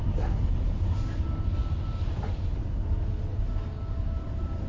interior train subway underground metro exits tunnel and arrives at overground station
above-ground, arrival, arrive, arrives, field-recording, interior, light-rail, metro, overground, station, subway, train, travel, travelling, tunnel